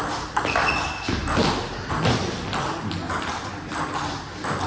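Table tennis balls clicking off bats and tables during a rally, an irregular series of sharp taps.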